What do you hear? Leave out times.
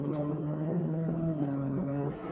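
Car engines and exhaust in traffic.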